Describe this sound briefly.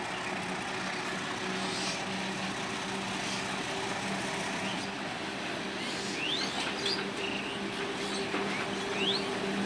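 A diesel locomotive hauling an express passenger train draws near with a steady engine drone that grows louder.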